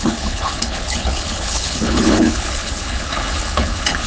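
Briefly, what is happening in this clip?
Red yangnyeom sauce sizzling and bubbling in a frying pan as fried chicken pieces are turned in it with wooden chopsticks.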